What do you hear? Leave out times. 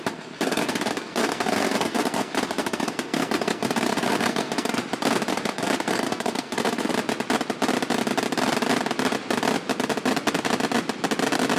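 Firework tubes going off in a rapid, unbroken string of crackling bangs.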